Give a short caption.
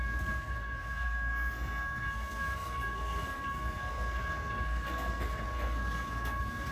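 Freight train cars, boxcars and lumber-laden centerbeam flatcars, rolling steadily through a grade crossing with a continuous low rumble.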